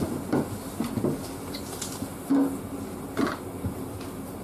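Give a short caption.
Plastic cat-door flap clacking against its frame as cats push through: a series of light clicks and knocks.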